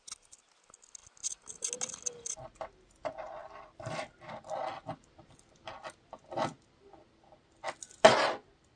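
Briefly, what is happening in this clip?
Hands handling a metal link watch bracelet and its small spring-bar pins while fitting it to a smartwatch case: scattered light clicks, clinks and scrapes.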